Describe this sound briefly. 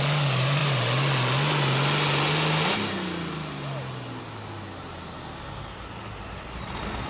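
John Deere Super Farm pulling tractor's turbocharged diesel engine running flat out under load as it drags the sled, its pitch wavering steadily.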